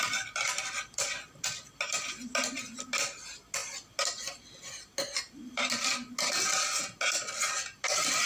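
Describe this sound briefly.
A utensil scraping and knocking against the inside of a metal saucepan in quick, irregular strokes as thick cream is scraped out of it.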